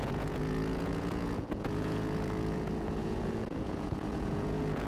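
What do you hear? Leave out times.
Husqvarna 701 supermoto's single-cylinder engine heard from on the bike, pitch climbing again and again as it accelerates through the gears and dropping back at each shift, over a steady rush of wind noise.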